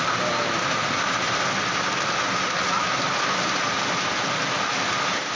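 Small gasoline vehicle engine running steadily just after being restarted, a steady hiss with a constant high-pitched whine; it now runs after the burnt control box that kept it from starting was dealt with.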